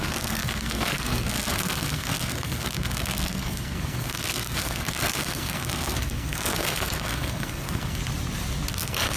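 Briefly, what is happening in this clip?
Large clear plastic bag of individually wrapped candies (Kirkland Signature Funhouse Treats, 92 oz) crinkling as it is handled, in repeated bursts of rustling.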